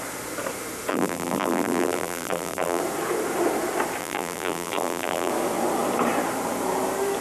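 Inline skate wheels rolling on a concrete walk, with a run of irregular sharp clicks and knocks as the skates strike the pavement and its joints.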